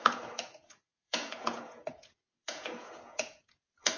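A spoon scraping and clicking against a glass mixing bowl in four even strokes, about one every second and a half, as fruit is folded into a thick cream dressing.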